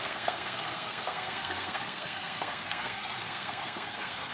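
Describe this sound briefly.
Hot oil bubbling and sizzling hard around a whole turkey lowered into a stockpot fryer.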